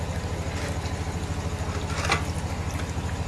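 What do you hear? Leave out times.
A cleaver being hammered into a giant oyster's shell with a metal bar.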